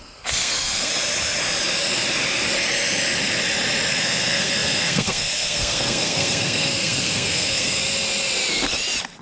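Makita cordless drill turning an ice auger, boring a hole into the lake ice: a steady motor whine under the churn of the auger. It starts about half a second in, stops briefly near the end and starts again at once.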